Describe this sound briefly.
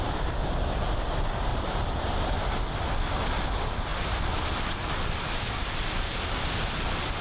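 Steady wind rushing over the microphone of a camera riding on a Sky Climber model plane in flight.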